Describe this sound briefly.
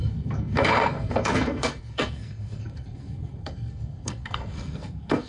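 Tortilla press being worked by hand: scattered knocks and clacks as the press is shut and opened and the dough is handled, with a few short, louder rustling bursts, over a steady low rumble.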